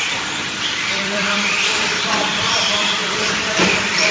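Electric motors of 1/10-scale 4x4 RC short course trucks whining as they race, several overlapping whines rising and falling in pitch with the throttle.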